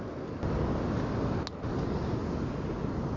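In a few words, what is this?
wind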